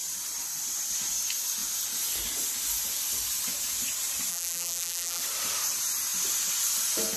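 Steady hiss from a closed pressure cooker of chicken pieces on a lit gas burner, slowly getting louder.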